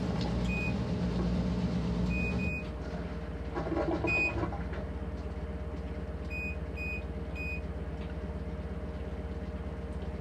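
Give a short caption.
Maytag top-load washer spinning its stainless tub, the motor running with a steady hum.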